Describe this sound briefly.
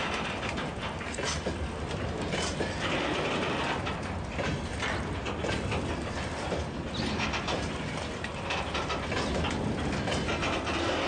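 Freight train of open gondola wagons rolling past, the steel wheels knocking over rail joints in a steady stream of irregular clacks over a low rumble. The clatter carries on as the rear of the train moves away down the track.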